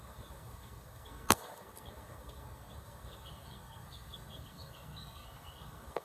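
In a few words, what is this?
birds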